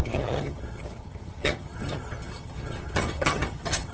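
A few faint clicks and taps of a screwdriver working the screws of the radio's metal dial plate, three of them close together near the end, over a low steady hum.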